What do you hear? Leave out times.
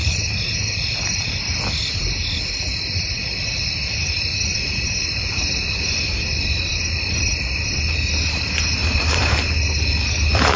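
A steady chorus of night insects such as crickets and katydids, with an evenly pulsing call among them.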